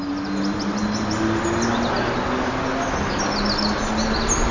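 Outdoor ambience of small birds chirping in short high calls over the low, steady hum of a distant engine. A low rumble swells slightly near the end.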